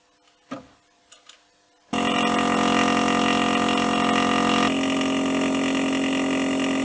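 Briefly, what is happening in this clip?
Milling machine spindle running with a small endmill cutting a pocket in a metal toolholder.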